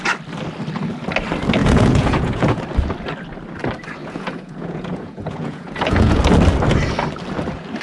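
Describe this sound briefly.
Sailboat under way at sea: wind on the microphone and water washing along the hull.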